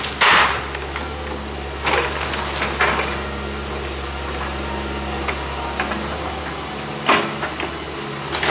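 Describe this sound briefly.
Diesel excavator engine running steadily while its bucket tears into the wreckage of a wood-frame cottage.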